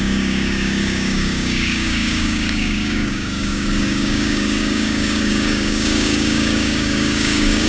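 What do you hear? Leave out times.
2016 Can-Am Renegade 850 ATV's V-twin engine through a Yoshimura exhaust.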